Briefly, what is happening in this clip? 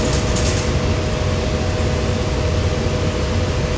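Cabin noise inside a 2020 Gillig BRT 40-foot transit bus under way: a steady rumble of engine and road with a constant whine, and a few brief hisses.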